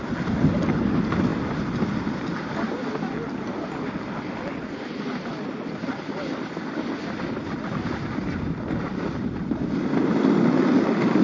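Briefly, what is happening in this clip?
Skis sliding and scraping over groomed, packed snow, with wind buffeting the microphone.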